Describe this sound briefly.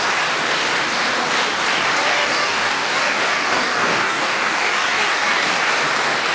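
Large audience applauding.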